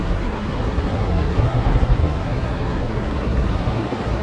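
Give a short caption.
Steady rushing of a waterfall, with low gusts of wind buffeting the microphone now and then.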